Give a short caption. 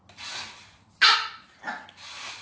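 French bulldog puppy barking: a string of short, sharp barks at irregular intervals.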